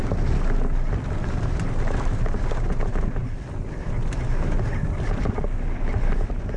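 Mountain bike descending a rocky dirt trail at speed: loud wind rush on the microphone with tyre noise on dirt and scattered clicks and rattles from the bike over rough ground.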